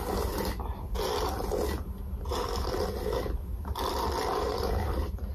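A paddle hairbrush dragged down through long hair with mega hair (hair extensions), about four slow strokes, each a scratchy rasp. The noise comes from the brush passing over the extensions attached near the top, which makes it sound as if the hair is being torn apart.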